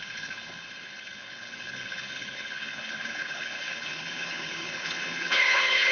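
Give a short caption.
Engine of a 1991 Chevrolet pickup loaded with cassava, running as the truck drives nearer and growing steadily louder.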